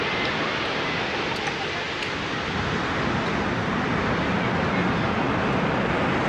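Steady rush of ocean surf with wind.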